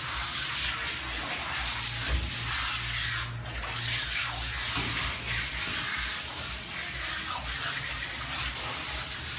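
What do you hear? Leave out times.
Water spraying from a hand-held pistol-grip sprayer onto a wet dog's coat in a stainless steel grooming tub, a steady hiss that stops briefly a few times.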